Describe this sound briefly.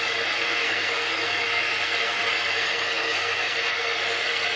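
Home-built milling machine running with its Z-axis power feed engaged, driving the knee's jack screw: a steady whir with a faint hum under it.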